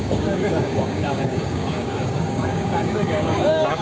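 Steady rumble of a moving train, heard from inside a carriage, with several people talking over it.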